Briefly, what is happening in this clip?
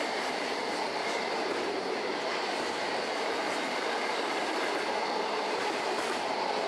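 An intermodal freight train's container wagons rolling past at close range: a steady, loud rumble of steel wheels on rail with scattered clicks from the track. A faint, thin, high wheel squeal runs over it.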